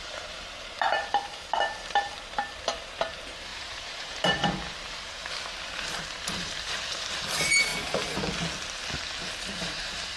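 Wet collard greens sizzling in hot oil with onions in a stainless pan, the water still on the leaves spitting in the fat. A wooden spoon stirring them knocks against the pan several times in the first few seconds, with a heavier thump about halfway and a short metallic clink near eight seconds.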